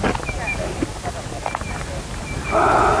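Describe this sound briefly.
A group walking along a gravel path: scattered footsteps and faint voices.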